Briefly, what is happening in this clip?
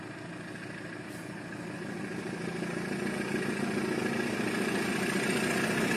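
Diesel locomotive hauling a parcel train, approaching and growing steadily louder until the cars roll past with a rushing wheel-and-rail noise.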